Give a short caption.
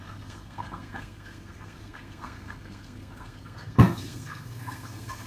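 Water running steadily.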